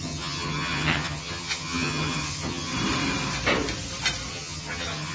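Egg korma gravy sizzling on a large flat metal tawa while a metal spatula stirs and scrapes it, with sharp clacks of the spatula against the griddle every second or so, the loudest a little past halfway.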